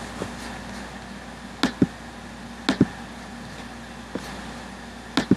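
Three computer pointer clicks, each a sharp tick followed at once by a fainter second one, about two, three and five and a half seconds in, with quiet room tone between.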